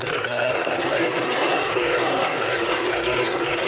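Old film projector running, a steady rapid clatter with a hum that rises slightly in pitch as it comes up to speed at the start.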